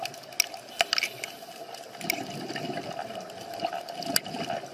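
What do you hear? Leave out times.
Scuba diver breathing underwater through a regulator.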